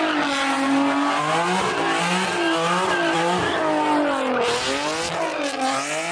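Infiniti G-series sedan's V6 revving up and down over and over, about once a second, as it spins donuts with its rear tires squealing and smoking.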